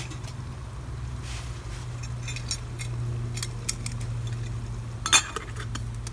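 Light metal clinks and taps of a spoon and a small metal cooking pot being handled on a camp stove, with one sharper clank about five seconds in, over a steady low hum.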